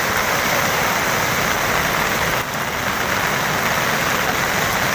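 Floodwater rushing over and across a submerged bridge: a steady, even rushing noise.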